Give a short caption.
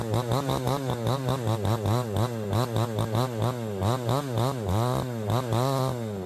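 Small homeowner chainsaw cutting through a dense log.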